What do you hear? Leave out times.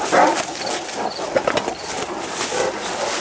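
Great Danes panting and padding through long grass right around the microphone.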